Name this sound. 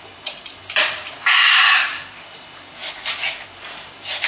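knife chopping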